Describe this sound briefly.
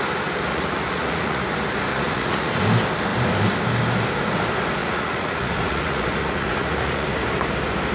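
Bitelli BB650 asphalt paver's diesel engine running steadily.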